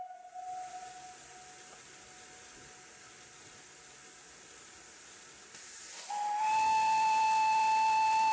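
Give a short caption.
Steam locomotive whistle with steam hissing.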